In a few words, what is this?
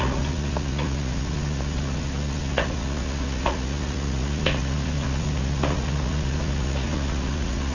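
footsteps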